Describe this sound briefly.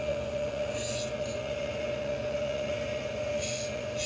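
Tool post grinder running with a steady high whine while its wheel grinds the teeth of a horizontal mill cutter.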